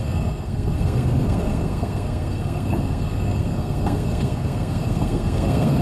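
Vehicle driving slowly over rough dirt ground: a steady low engine rumble with a few light knocks, swelling louder briefly near the end.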